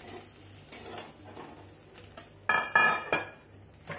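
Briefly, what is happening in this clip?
Metal spatula scraping and knocking against a steel kadai as fried mushrooms are stirred, with a light sizzle underneath.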